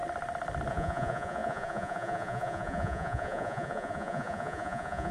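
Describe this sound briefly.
A steady, engine-like droning hum with a pitched whine and its overtones, heard underwater over a low, uneven rumble.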